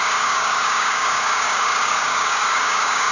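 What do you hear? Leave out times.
Small petrol engine of a long-shaft water pump running steadily at a constant speed.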